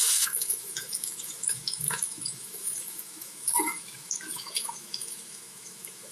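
Okra sizzling loudly in hot oil in a pan, cut off abruptly under half a second in. Then faint, scattered light clicks and taps as the fried okra pieces are set down on a plastic tray.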